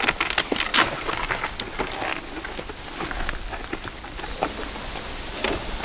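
Reflective bubble-foil cover rustling and crinkling as it is pulled off and handled, a dense run of crackles.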